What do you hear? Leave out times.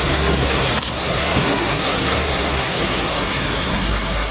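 Two coupled Class 172 Turbostar diesel multiple units pulling out of the station, engines and wheels running as the train draws away and slowly fades.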